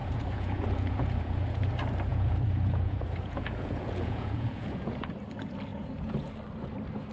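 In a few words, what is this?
outboard motor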